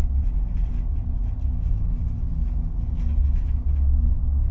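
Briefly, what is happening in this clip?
A steady, loud low rumble with a faint hum above it and light scattered crackles.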